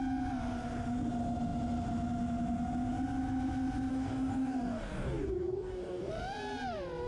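Spedix Black Knight 210 racing quadcopter's motors and propellers whining, with wind rushing over the onboard microphone. The pitch holds steady for about five seconds, then drops and swings up and down with the throttle.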